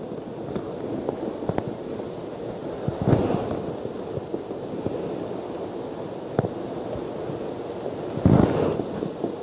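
Whiteboard marker tapping and scraping on the board in short strokes, heard as a run of small clicks over a steady noisy background, with two louder rustling bursts about three and eight and a half seconds in.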